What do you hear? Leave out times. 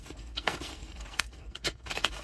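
Plastic courier wrapping being torn open and crinkled as a cardboard box is pulled out of it: irregular crackles and rustles.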